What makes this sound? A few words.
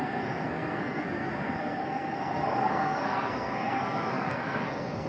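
ambient noise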